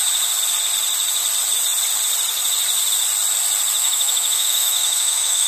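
A steady, high-pitched chorus of crickets trilling without a break.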